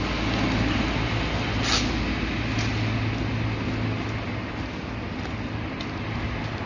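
Steady background hiss with a low hum, over which a paper wrapper crinkles now and then as it is unwrapped by hand, most sharply about one and a half seconds in.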